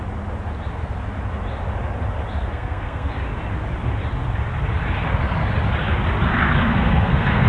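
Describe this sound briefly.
Steam locomotive under steam hauling a single support coach.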